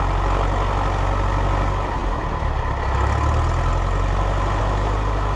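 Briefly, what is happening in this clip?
Light aircraft's piston engine running at low power, close to the propeller, as the plane taxis over grass. The engine note holds steady.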